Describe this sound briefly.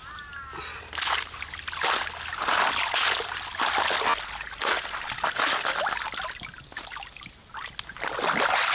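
Water splashing and sloshing in irregular bursts.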